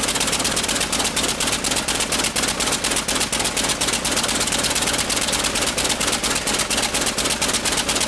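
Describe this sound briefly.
North American T-28 Trojan's radial piston engine being started.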